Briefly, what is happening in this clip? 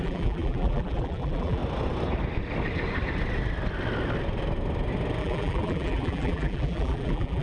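Kart engine running hard at racing speed, heard onboard with heavy wind noise on the camera microphone.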